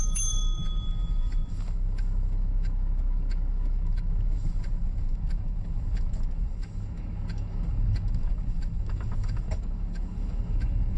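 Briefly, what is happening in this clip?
Expedition truck's diesel engine running steadily under load, heard from inside the cab, as the truck is dragged out of deep snow on a tow line.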